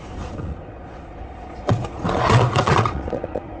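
A cardboard fan box being picked up and handled: a quick cluster of sharp clicks and taps about two seconds in, lasting about a second.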